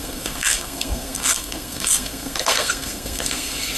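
A handful of short, faint crinkles and rustles of patterned paper being handled and laid onto a scrapbook page, the loudest a little past halfway.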